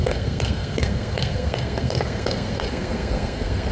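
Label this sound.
impacts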